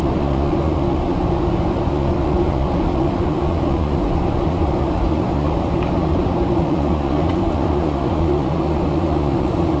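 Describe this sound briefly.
Steady cabin drone of a Boeing 737 on final approach, heard from a passenger seat: engine and airflow noise with a constant low hum, unchanging throughout.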